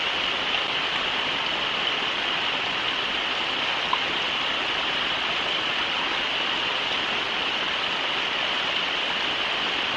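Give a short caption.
Steady rush of the Brooks River running over shallow rapids, an even, unbroken sound.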